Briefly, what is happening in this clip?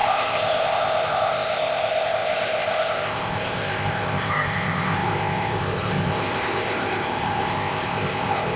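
Simplicity Legacy garden tractor's Kohler 27 hp V-twin gas engine running steadily.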